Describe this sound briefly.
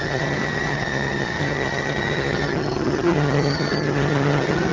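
Multirotor drone's motors and DAL 6045 tri-blade propellers whining, recorded from the drone itself. The pitch rises and dips with throttle changes.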